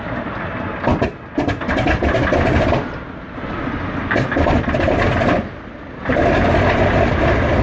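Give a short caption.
Antonov An-2's nine-cylinder radial engine cold-starting.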